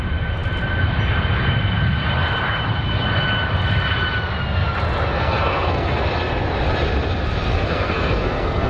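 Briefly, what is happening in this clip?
Boeing 757 jet airliner passing on landing approach.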